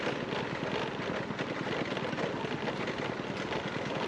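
Wind buffeting the microphone on a moving scooter: an even, dense crackling rush, with the scooter's running noise underneath.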